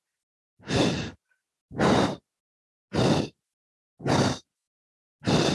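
A man's forceful breaths blown close into a headset microphone, about one a second, each a short noisy rush, in time with side-to-side arm swings during a core exercise.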